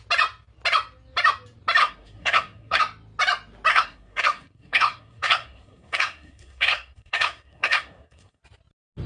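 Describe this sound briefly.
Green junglefowl calling.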